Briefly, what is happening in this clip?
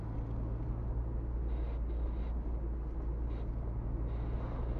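Car driving, heard from inside the cabin: a steady low engine and road rumble, its hum rising and falling in pitch as the car pulls away and changes speed.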